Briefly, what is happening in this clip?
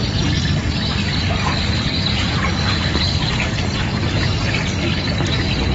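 Water trickling and lapping around a wooden canoe as it is paddled.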